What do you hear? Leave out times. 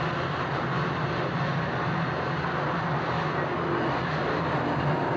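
A steady, even roaring noise with a low hum underneath, unchanging throughout: the soundtrack of a night street scene from a 1979 film.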